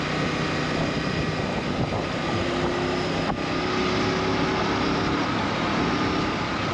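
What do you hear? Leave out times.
Royal Enfield Interceptor 650's parallel-twin engine running steadily on the move, with a constant rush of road noise.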